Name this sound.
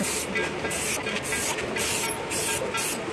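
spray can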